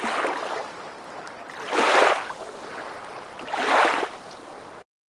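Lagoon waves washing against a stone quay and moored gondolas, three surges about two seconds apart. The sound cuts off abruptly about four and a half seconds in.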